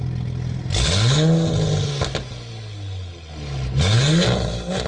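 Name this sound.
car exhaust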